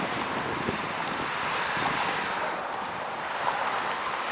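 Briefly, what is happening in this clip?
Steady road traffic passing close by, cars and trucks whose tyre and engine noise swells and fades as each goes past, mixed with wind on the microphone.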